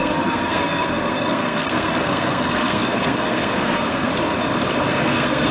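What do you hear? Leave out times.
Hot scalding water poured again and again from a metal pan over a hog's carcass in a barrel, splashing and running back into the water in the drum. The steady splashing goes on throughout.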